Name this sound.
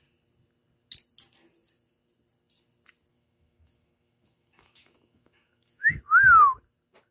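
lovebird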